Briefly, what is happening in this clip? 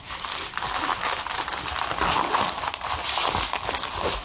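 A sheet of paper and a diamond painting canvas in its plastic sleeve crinkling and rustling as they are rolled up together by hand.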